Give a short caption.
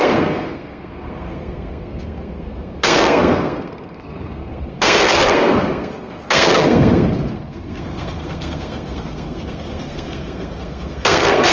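Taurus PT111 G2 9mm pistol firing about twenty shots, each ringing out with a reverberant tail in an enclosed range booth. Four shots come slowly.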